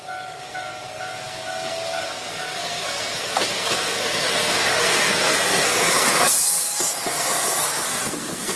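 Moka Railway diesel railcar approaching and passing close by: its engine and wheel noise build up to a peak about five to six seconds in, with wheels clattering over the rail joints as it goes past. A ringing tone repeating about three times a second sounds under it in the first two seconds.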